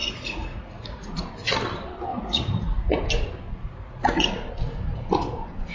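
Tennis balls struck by rackets and bouncing on a hard court during a doubles rally: a string of sharp pops about a second or so apart, with fainter ticks between them.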